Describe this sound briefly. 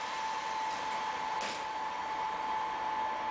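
Czech Railways class 460 electric multiple unit.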